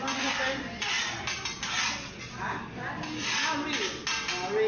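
Metal spatulas clattering and scraping on a steel teppanyaki griddle, a rapid run of uneven clinks and taps, with voices underneath.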